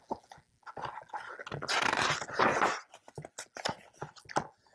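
Pages of a hardcover picture book being handled and turned: paper rustling and crinkling with small clicks and taps, loudest about two to three seconds in.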